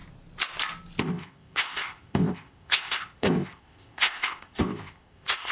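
Meto 2600-series handheld labeling gun being squeezed repeatedly, each stroke a sharp double clack of the trigger going in and springing back. About ten strokes at an even pace of just under two a second.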